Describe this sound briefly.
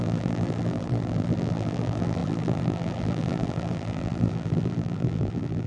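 Small Atlantic waves breaking close in and washing up a sand beach, a continuous rough surf wash, with wind buffeting the microphone and a steady low hum underneath.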